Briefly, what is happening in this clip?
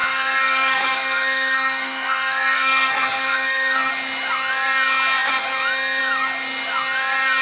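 CNC router spindle milling a circular hole in aluminium plate with an end mill, conventional milling at 826 mm/min feed and 0.5 mm depth of cut.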